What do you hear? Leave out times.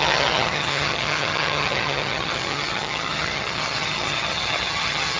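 Z scale Pennsylvania Railroad E7 A-B diesel locomotive set running on track: a steady whir of the tiny motors and wheels on the rails.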